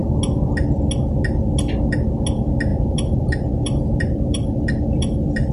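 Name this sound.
turn signal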